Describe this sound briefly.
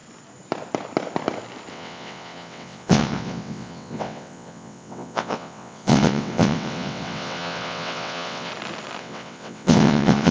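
Aerial fireworks shells bursting.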